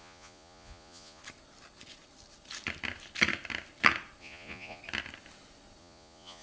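A knife cutting through the baked pastry crust of a pot pie: a few short crackles and crunches of the flaky crust between about two and a half and five seconds in, then a single sharp click near the end.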